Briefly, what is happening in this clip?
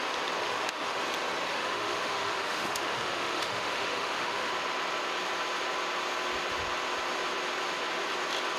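Kearney & Trecker Model 3H horizontal milling machine running steadily, its gear cutter feeding through a gear segment to cut the teeth, with a steady hum and a fast, even ticking.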